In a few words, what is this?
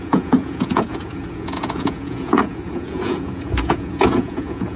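fishing tackle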